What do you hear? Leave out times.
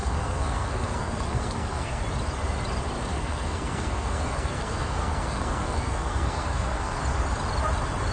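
Steady outdoor background noise with a low rumble, and faint high insect chirping repeating throughout.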